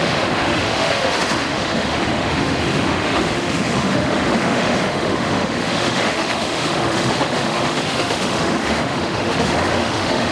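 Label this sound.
freight train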